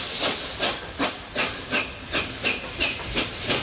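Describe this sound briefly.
LNER A4 Pacific steam locomotive No. 4464 Bittern, a three-cylinder engine, pulling away with its train.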